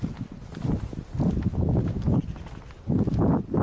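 Footsteps and rustling of someone walking through tall dry grass while carrying the camera, heard as irregular low thuds that are loudest in two spells in the middle and near the end.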